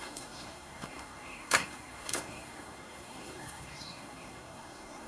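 Two sharp clicks about half a second apart, a little under two seconds in, the first the louder, over a quiet outdoor background with a few faint high chirps.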